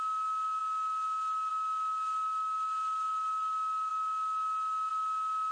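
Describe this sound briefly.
Organ pipe blown with helium, sounding one loud steady whistle-like note with a fainter higher overtone over a light breathy hiss of the jet.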